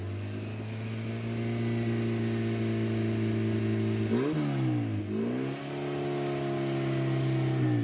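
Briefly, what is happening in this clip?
Turbocharged Honda Civic engine being revved from idle: a few short blips.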